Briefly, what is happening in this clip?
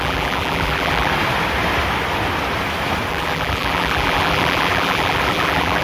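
Heavy downpour.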